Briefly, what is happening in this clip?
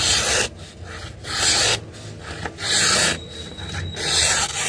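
The AUS-8 steel blade of a Boker Kalashnikov automatic folding knife slicing through a sheet of paper, a dry rasping hiss with each cut.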